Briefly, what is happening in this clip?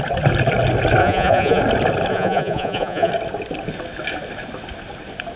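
Underwater.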